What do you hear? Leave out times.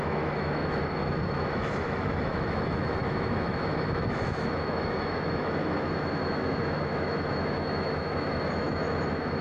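Pakistan Railways HGMU-30 diesel-electric locomotive running light.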